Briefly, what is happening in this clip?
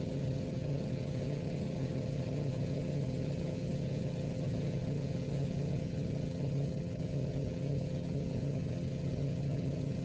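Sustained drone of several steady tones held together, played on electric guitar through a MIDI controller, with a fast low pulsing beating underneath.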